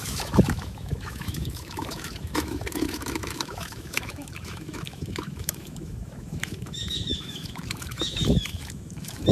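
A hand and a stick digging and poking in wet tidal mud: squelching, wet clicks and a few soft thuds. A few short high chirps come about two-thirds of the way in.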